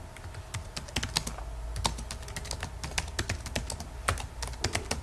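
Computer keyboard typing: keystrokes clicking at an uneven pace, several a second, with short pauses between runs of keys.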